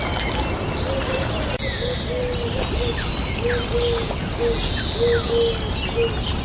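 Birdsong: several birds chirping with quick falling whistles over a run of short, low, evenly pitched notes, above a steady hiss that thins out about one and a half seconds in.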